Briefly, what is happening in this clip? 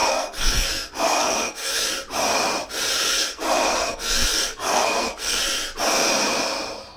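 Rapid, forceful in-and-out mouth breathing: about ten deep 'bellows' breaths of deliberate hyperventilation, some exhalations thumping on the microphone.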